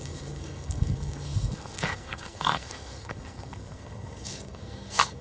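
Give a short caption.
Flat-faced bulldog-type dogs snorting and snuffling as they sniff each other: a handful of short snorts.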